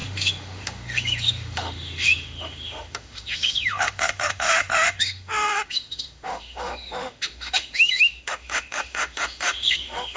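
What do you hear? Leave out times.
Male Javan myna singing in bursts of rapid rolling, chattering trills.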